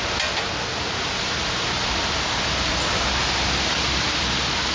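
Steady rushing noise with one sharp click about half a second in, as the handbrake shoe springs of a BMW E36 rear brake are worked into place.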